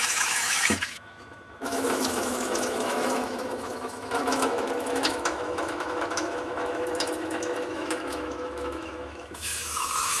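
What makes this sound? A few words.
water tap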